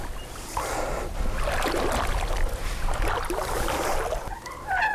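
Tenkara rod and taut line singing under the load of a hooked common carp: surges of hiss, with a short warbling tone near the end.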